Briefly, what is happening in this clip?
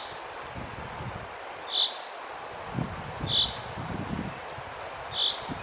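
A waterfall falls onto rock with a steady rushing sound.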